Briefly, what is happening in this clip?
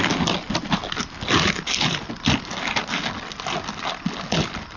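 Tent fabric rustling and crinkling as it is handled, folded and packed by hand, in irregular crackly rustles.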